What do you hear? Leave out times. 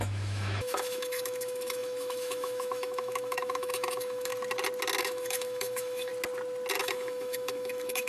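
Fingers spreading wood glue over a wooden board.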